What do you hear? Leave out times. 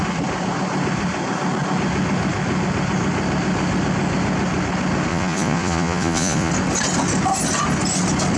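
Kobelco SK200 excavator's diesel engine running steadily as the machine crawls up the tilted steel bed of a self-loader truck.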